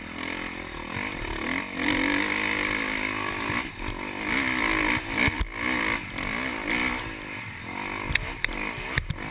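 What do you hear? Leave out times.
KTM dirt bike engine revving up and down as it is ridden over rough off-road ground, with scattered knocks and clatter from the bike.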